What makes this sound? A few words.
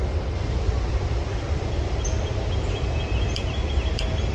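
outdoor ambience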